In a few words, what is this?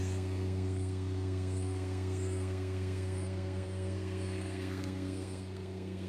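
engine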